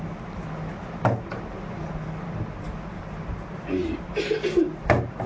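A partly filled plastic drink bottle knocking down onto a cloth-covered table in bottle flips, twice: once about a second in and once near the end.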